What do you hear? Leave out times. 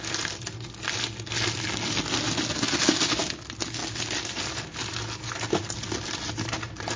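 Plastic snack multipack bag and small foil-wrapped chocolate bars crinkling and rustling in the hands as the bag is torn open and the bars are pulled out.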